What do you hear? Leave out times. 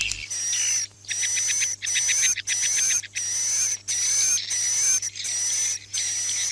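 Edible-nest swiftlets calling: dense, repeated high chirps and twitters.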